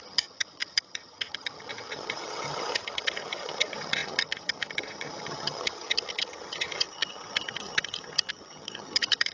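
Bicycle rolling along a rough patched road: steady tyre and road noise with many sharp, irregular clicks and rattles from the bike and its load over the bumps.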